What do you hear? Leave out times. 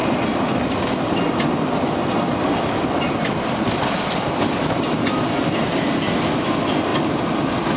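Steady road noise inside a moving car: tyres rolling on a wet, slushy road and the engine's low drone, with a few light clicks and knocks from the road surface.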